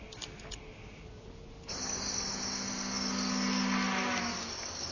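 Insects chirring in a steady high-pitched chorus that starts abruptly about two seconds in, with a low steady hum underneath for a couple of seconds. Before that there is only quiet room tone with a few faint clicks.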